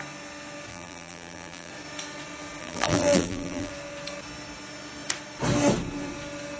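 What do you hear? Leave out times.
Hydraulic swing-arm leather cutting press humming steadily.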